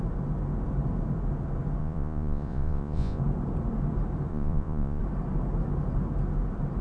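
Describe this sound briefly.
Car cabin noise while driving: a steady low rumble of engine and tyres on the road, with a few faint clicks.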